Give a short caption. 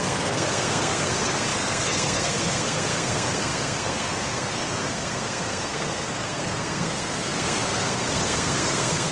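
Ocean surf.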